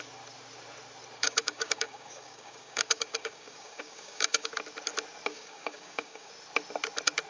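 Quick runs of light clicks, five to eight at a time, repeating every second or so, with a faint low hum under the first half.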